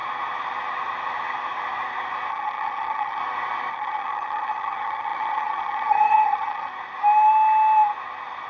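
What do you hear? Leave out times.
Sound decoder in a model FS D345 diesel locomotive, played through the model's small speaker: a steady diesel engine running sound.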